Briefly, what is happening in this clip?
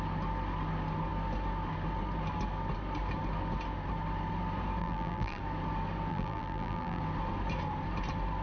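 Kubota L2501 tractor's three-cylinder diesel engine running steadily under load while pulling a disc harrow through the ground, with a steady high whine over the engine note and occasional faint ticks.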